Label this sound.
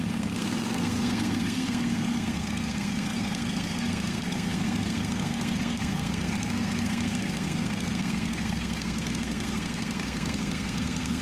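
motorcycle engine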